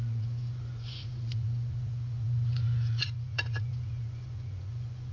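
A steady low hum, with a few light clicks a little over three seconds in.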